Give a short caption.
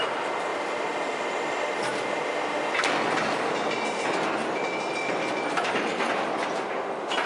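Open-die forging press working a red-hot nickel alloy bar: a loud, continuous industrial din broken by several sharp metallic clanks and knocks, with a thin high tone that comes and goes.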